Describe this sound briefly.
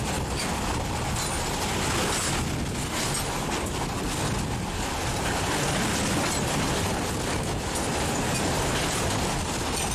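Freight train of covered BCNHL wagons passing close at speed: a steady rumble of steel wheels on the rails, broken by continual clacks over the rail joints.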